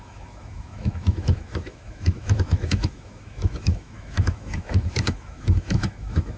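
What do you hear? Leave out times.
Typing on a computer keyboard: runs of quick keystrokes with short pauses between the bursts.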